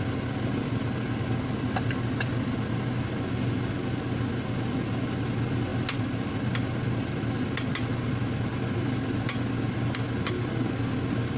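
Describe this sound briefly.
A steady low hum throughout, with scattered light clicks and taps of a wooden spatula and a metal spoon against a stainless steel pot as chicken adobo is stirred.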